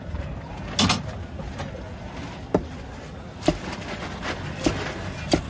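A large knife chopping a seer fish into steaks on a wooden chopping block. Each stroke ends in a sharp knock on the wood, about seven strokes, coming closer together toward the end, over a steady low background rumble.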